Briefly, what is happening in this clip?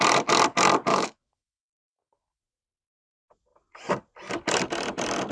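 Cordless power driver sinking screws into eastern red cedar boards without pre-drilling.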